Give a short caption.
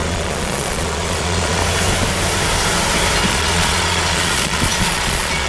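Rail grinder train rolling past, its diesel power units running with a steady low hum over the noise of the wheels on the rails.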